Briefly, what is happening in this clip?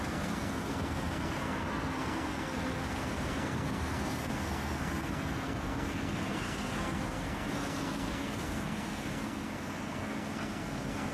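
Daewoo Solar 255LC-V crawler excavator's diesel engine running steadily under working load while it swings and dumps its bucket of soil.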